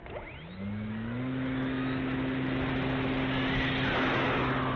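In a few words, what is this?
model airplane motor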